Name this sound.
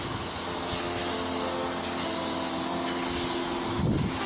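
spray can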